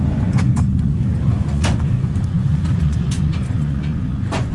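Steady low rumble on an aircraft flightline, broken by five or six sharp clicks and knocks as the pilot handles his flight gear at the metal cockpit boarding ladder.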